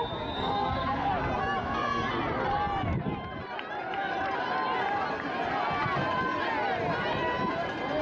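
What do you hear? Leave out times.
Football stadium crowd: many spectators talking over one another in a steady babble of voices, with no announcement or cheer standing out.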